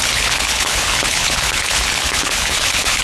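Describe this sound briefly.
Gentle autumn rain falling steadily, with many individual drops ticking sharply on nearby surfaces over a soft, even hiss.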